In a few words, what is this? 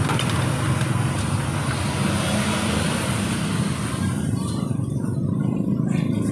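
motor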